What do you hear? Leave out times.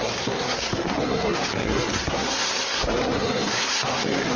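Fireworks display: a dense, unbroken barrage of bangs and crackling from aerial shells bursting overhead.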